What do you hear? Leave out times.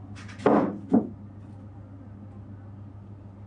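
Kitchen handling sounds as bread dough is taken from a glass bowl and flour is scattered on a metal baking tray: scattered knocks and clatters.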